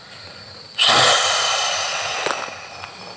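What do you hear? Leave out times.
Crickets trilling steadily at night, a faint high continuous chirr. Three short, loud, breathy rushes of air break in.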